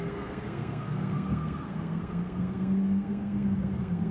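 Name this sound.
subway train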